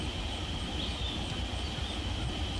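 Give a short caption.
Outdoor pond ambience: a steady high-pitched drone over a low rumble.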